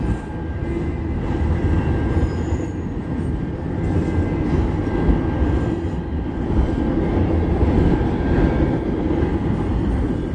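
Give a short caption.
Autorack freight cars rolling past, their steel wheels rumbling and clattering on the rails.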